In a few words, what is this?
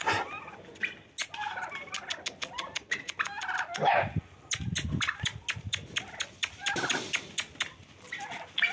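puppy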